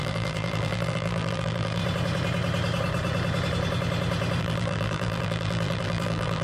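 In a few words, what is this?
motorcycle engine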